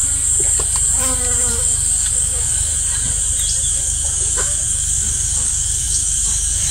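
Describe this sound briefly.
Steady high-pitched drone of insects.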